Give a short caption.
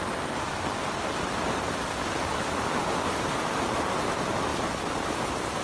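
Heavy rain pouring steadily, a dense even hiss that keeps the same strength throughout.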